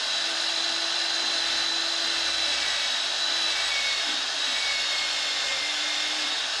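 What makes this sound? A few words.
drill press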